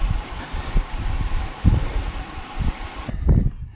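Wind buffeting the camera microphone while riding a road bike: a loud rushing noise with gusty low rumbles. It cuts off suddenly about three seconds in, leaving a quieter stretch with a few low thumps.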